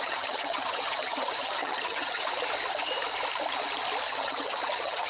中路坑溪, 埔里鎮桃米里 - Stream
Streams and birdsong, The sound of water streams
Zoom H2n MS+XY
Nantou County, Taiwan